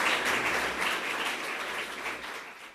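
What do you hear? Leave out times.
Audience applauding.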